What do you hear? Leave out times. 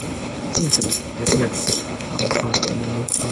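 A hammer striking the broken pieces of a PNY USB flash drive on concrete.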